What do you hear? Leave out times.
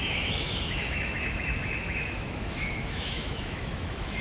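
Birds singing.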